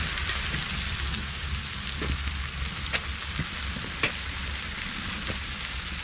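Pork belly sizzling on aluminium foil on a hot steel wood-stove top: a steady frying hiss with a few sharp pops of spitting fat.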